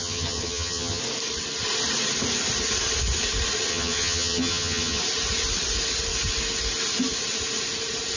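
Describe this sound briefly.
Onions and shallots sizzling softly in an Instant Pot on sauté, a steady hiss with a few small clicks.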